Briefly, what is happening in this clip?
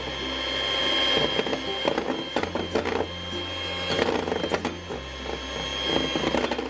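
Electric hand mixer running, its twin beaters whipping egg whites in a glass bowl back up to stiff peaks.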